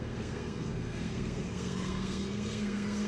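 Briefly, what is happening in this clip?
A car passing on a wet highway.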